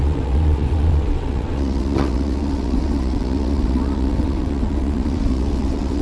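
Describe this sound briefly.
Inside a moving Class 144 Pacer diesel railbus: the underfloor diesel engine drones steadily over the rumble of the wheels on the track.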